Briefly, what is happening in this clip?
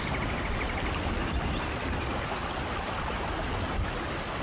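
Waterfall rushing: a steady hiss of falling water.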